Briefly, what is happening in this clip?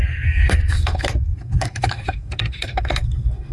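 Handling of a cardboard product box at a store shelf: a string of irregular sharp clicks and taps with a few brief scraping rustles, over a low steady rumble.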